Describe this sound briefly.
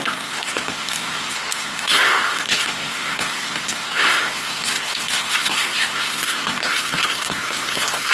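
Water splashing and dripping onto a flat stone slab: irregular sharp drips and small splashes.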